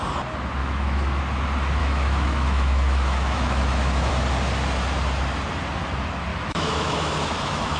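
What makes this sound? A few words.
songbird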